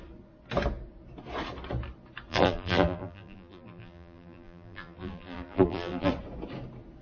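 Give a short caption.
Irregular metal knocks and clunks from inside a 2012 Nissan Rogue's opened front door as the window glass and its rails are worked up and down by hand. A few of the knocks are loud and ring briefly.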